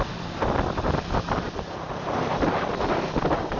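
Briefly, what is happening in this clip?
Wind buffeting the microphone of a moving motorcycle tricycle, over a low rumble of engine and road.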